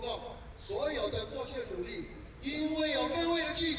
event activity of the Tiananmen Square protests, Sony PCM D50 + Soundman OKM II
中正區 (Zhongzheng), 台北市 (Taipei City), 中華民國